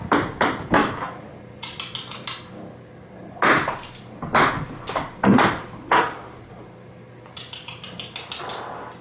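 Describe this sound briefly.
Ping pong balls bouncing on a hardwood floor: sharp clicks come in repeated runs, each run quickening as a ball settles.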